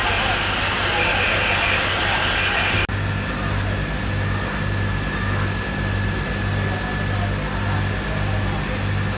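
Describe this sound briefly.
Fire-scene street noise: fire engines running steadily, with voices of the crews and onlookers.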